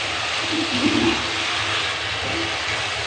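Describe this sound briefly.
Tomato-and-spice masala sizzling steadily as it fries in oil in a steel pot, stirred with a wooden spatula. It is still at the roasting (bhuna) stage, raw, with the oil not yet separated.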